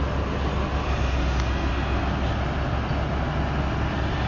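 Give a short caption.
XCMG XE210 crawler excavator's diesel engine running steadily under load, with a run of sharp clanks from its steel tracks as it travels.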